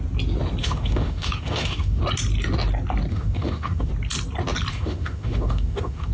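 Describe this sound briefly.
Close-up chewing of soft, ripe melon, with irregular small wet clicks and smacks of the mouth throughout.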